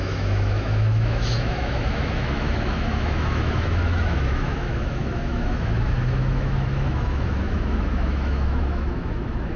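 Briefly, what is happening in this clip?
Busy city street ambience.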